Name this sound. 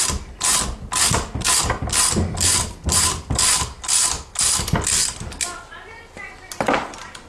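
ratchet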